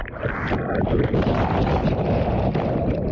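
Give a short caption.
Whitewater rushing and crashing around a kayak, heard through a boat- or body-mounted action camera, with splashes hitting the microphone.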